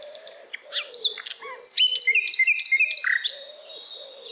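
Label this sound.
bird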